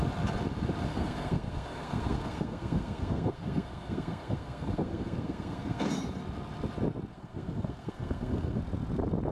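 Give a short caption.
1982 White 2-85 tractor's six-cylinder diesel engine running, with the Leon loader raising the bucket.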